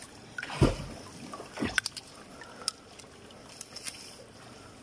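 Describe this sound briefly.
River water splashing and sloshing around a person wading chest-deep and handling a speargun and a speared fish: a handful of irregular splashes.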